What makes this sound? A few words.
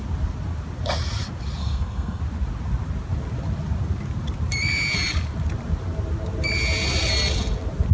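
toy drill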